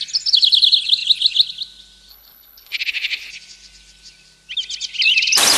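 Bird-like twittering chirps in quick runs that fade out and come back, then a loud falling whoosh about five seconds in.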